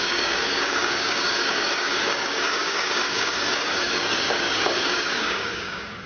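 Electric hand mixer running steadily, its beaters churning a thick cream cheese and spinach mixture in a bowl. The motor slows near the end, then gives a brief rising rev just before it stops.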